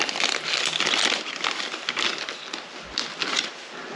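Small clear plastic parts bag crinkling in the hands as a black plastic belt-clip plate is worked out of it, with irregular light clicks; busiest in the first second and a half, then fainter and sparser.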